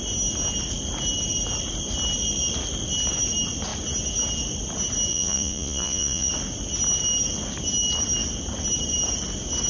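A steady, shrill chorus of insects holding several high pitches at once. Faint footsteps fall about twice a second underneath it.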